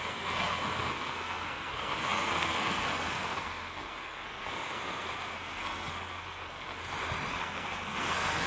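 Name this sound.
ocean waves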